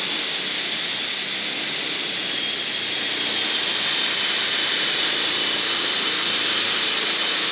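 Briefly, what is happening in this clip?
Steady high-pitched hiss of workshop background noise with a faint whistle that wavers slightly in pitch.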